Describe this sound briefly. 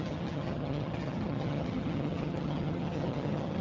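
Cabin noise inside a moving single-decker bus: a steady rumble of engine and road noise.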